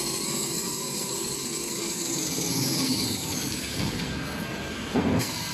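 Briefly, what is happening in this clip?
Tissue-paper embossing and glue-lamination machine running with a steady mechanical clatter and hiss.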